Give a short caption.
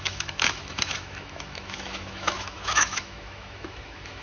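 Hands handling a small paperboard box and lifting a pocket printer out of it.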